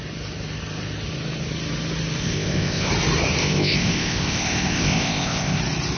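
Motorcycle engine running steadily as it approaches and passes, growing louder through the middle and easing off a little near the end.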